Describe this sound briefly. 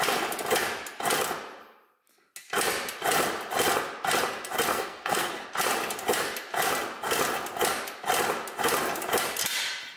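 A 1980 Suzuki RM125's single-cylinder two-stroke engine is kicked over again and again with the throttle open, making a fast run of knocking strokes. It comes in three bouts.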